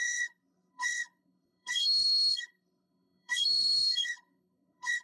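Antique recorder blown hard close to the microphone: about five loud, breathy toots all on the same high note. Two of them are held nearly a second and the others are short.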